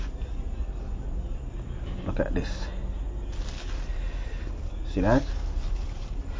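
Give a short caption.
Kitchen knife cutting through a roasted breadfruit and tapping and scraping on a plastic cutting board, as the soft flesh is split and broken apart. The handling is faint, over a steady low hum, with a few brief voice sounds in between.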